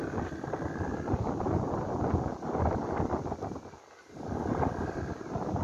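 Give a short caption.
Wind buffeting the microphone in gusts, with a low droning rumble underneath.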